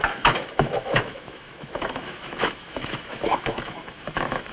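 Footsteps and rustling of people moving about on a wooden floor: soft, irregular knocks and shuffles, the loudest right at the start.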